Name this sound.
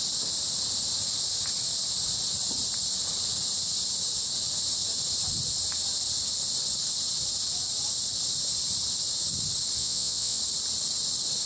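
insects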